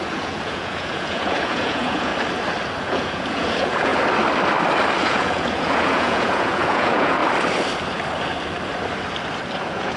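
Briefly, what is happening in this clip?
Sea water washing and splashing, with wind buffeting the microphone.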